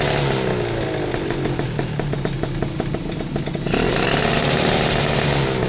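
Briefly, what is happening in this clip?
Suzuki Satria two-stroke single-cylinder motorcycle engine with an aftermarket CMS ABRT20 underbelly exhaust, revved while standing.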